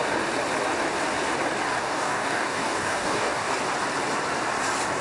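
A motorboat's engine runs steadily at speed while water rushes and splashes past the hull.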